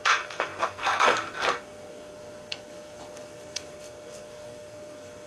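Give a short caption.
Screwdriver and small metal carburetor parts clicking and clattering on a towel-covered bench while the carburetor is taken apart.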